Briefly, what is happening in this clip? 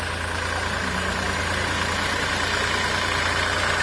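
Diesel farm tractor engine running while ploughing.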